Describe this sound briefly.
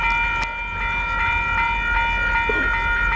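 Freight train cars rolling past a grade crossing with wheel and rail noise, while the crossing bell rings steadily.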